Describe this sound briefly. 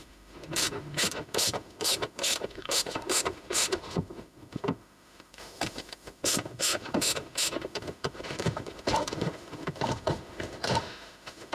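Sharp plastic clicks and knocks as the BMW M2's centre-console trim is pried and its clips are popped loose.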